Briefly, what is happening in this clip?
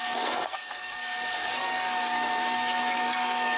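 Truck-mounted crane's hydraulic pump running with a steady whine.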